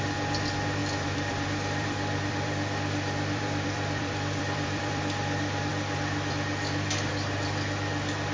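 A steady machine hum made of several fixed tones, at an even level throughout. There are a few faint clicks from handling the plastic quadcopter frame.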